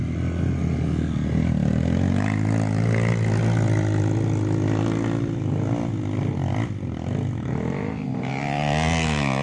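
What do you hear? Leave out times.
Trail motorcycle engines revving hard under load as the dirt bikes climb a steep dirt hill, the pitch repeatedly rising and falling with the throttle. The sound breaks off sharply a few times.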